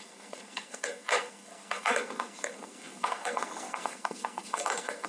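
Marker pen writing on a whiteboard: faint, short scratchy strokes at irregular intervals.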